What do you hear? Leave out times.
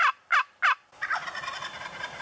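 Wild turkey calling.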